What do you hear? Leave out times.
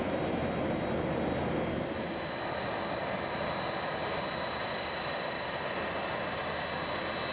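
Boeing 747-400D jet engines running with a steady rush.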